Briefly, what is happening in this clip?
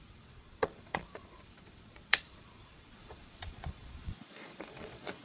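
Plastic body panel of a Yamaha TMax 500 scooter being pressed and clipped back into place by hand: scattered sharp plastic clicks and snaps with faint rubbing between them.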